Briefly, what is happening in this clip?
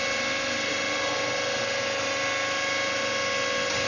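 Concrete block-making line machinery running: a steady mechanical drone with fixed whining tones.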